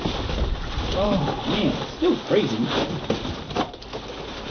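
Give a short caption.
Crinkling, rustling and scraping of foil-faced insulation rolls being lifted and unrolled by hand, in many short crackles.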